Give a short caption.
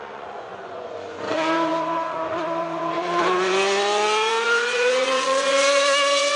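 1995 Ferrari 412 T2 Formula 1 car's 3.0-litre V12 engine screaming on track.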